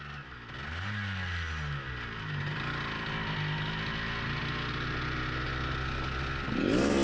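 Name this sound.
motorcycle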